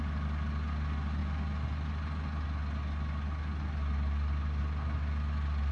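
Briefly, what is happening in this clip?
Diesel engines of a wheeled excavator and a farm tractor running steadily, a low engine hum throughout, with a few sharp knocks from the work.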